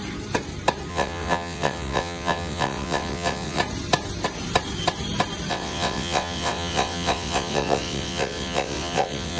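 Metal-headed hammer striking a wood chisel in rapid, even blows, about three a second, chopping a mortise into a hardwood block. A steady low hum runs beneath.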